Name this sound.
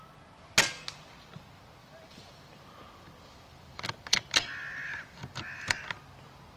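crow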